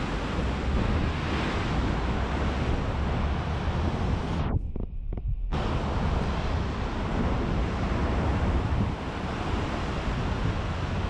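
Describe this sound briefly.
Large waves surging and breaking on the Lake Michigan shore after a storm, under steady wind rumbling on a bare action-camera microphone.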